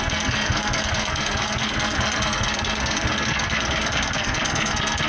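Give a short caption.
Fowler 1PA stationary engine running steadily as it is set up on its first runs.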